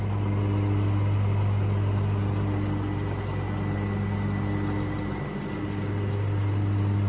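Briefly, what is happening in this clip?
Zero-turn riding mower engine running steadily while mowing grass.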